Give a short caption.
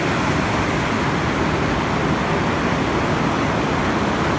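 Steady wash of ocean surf on a sand beach, mixed with wind buffeting the microphone.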